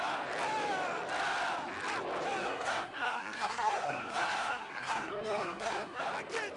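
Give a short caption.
A large group of Marine recruits chanting and shouting together in a loud, unbroken military cadence, the many voices overlapping.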